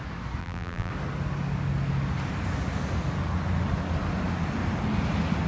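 A motor vehicle's engine, a low steady hum that grows gradually louder as it approaches on the road.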